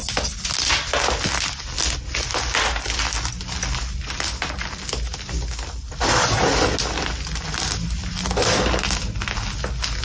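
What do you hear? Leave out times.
Hands squeezing and kneading crumbled dip-dyed Magking gym chalk, which is crunchy yet soft. Many short dry crunches run through it.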